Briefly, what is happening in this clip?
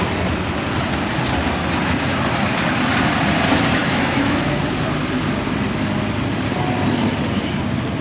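Street traffic, with motorcycles and other vehicles running and passing steadily.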